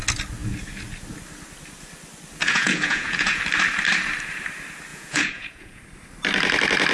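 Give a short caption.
Airsoft guns firing rapid full-auto bursts.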